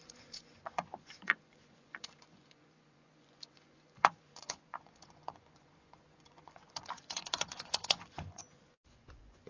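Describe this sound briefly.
Hands loading 12-gram CO2 cartridges into air pistols: irregular clicks and small metallic clatter as magazines, grip panels and cartridge screw caps are handled, turned and snapped into place, with a few denser bursts of rattling.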